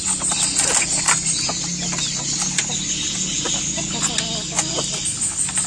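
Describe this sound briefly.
Young chickens pecking mash from a feed trough: irregular sharp taps of beaks on the trough, with the birds clucking softly. A high insect trill comes and goes in the background.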